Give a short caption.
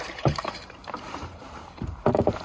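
Handling noise in a small fishing boat as a jack pike is reeled to the side: low knocks against the hull and scattered clicks.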